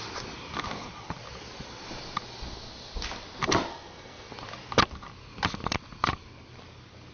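Handling noise of a camera being picked up and repositioned close to its microphone: rubbing and fumbling with a cluster of sharp knocks and bumps about three to six seconds in, the loudest near the fifth second.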